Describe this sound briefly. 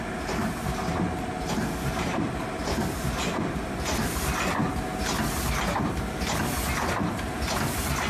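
HSP 1N K-cup filling and sealing machine running at production speed.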